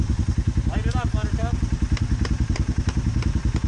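ATV engine idling steadily, an even low throb of about a dozen beats a second.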